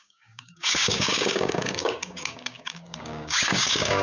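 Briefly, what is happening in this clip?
Beyblade spinning tops in a plastic dish stadium.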